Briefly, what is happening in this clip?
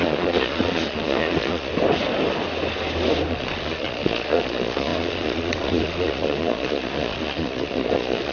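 Skis sliding and scraping over groomed, packed snow, with wind buffeting the microphone as a steady rushing noise.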